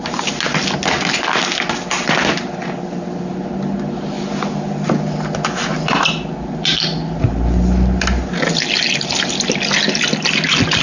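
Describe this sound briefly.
Ingredients going into a slow cooker's crock: plastic food packaging crinkling and handling clicks.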